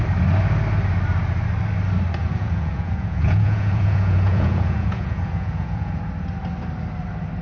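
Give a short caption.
Off-road vehicle engine running at low speed and revving up and down in bursts as it crawls over rocks, with a few sudden knocks of tires and underbody against rock.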